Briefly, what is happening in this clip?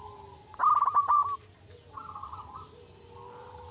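Zebra dove (perkutut) singing.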